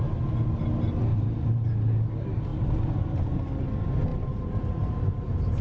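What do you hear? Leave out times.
Steady low rumble of engine and road noise heard from inside a moving tour bus while it drives along.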